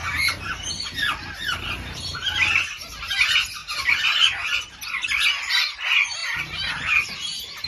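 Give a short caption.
A flock of canaries and finches chirping and calling, many short calls overlapping almost without pause.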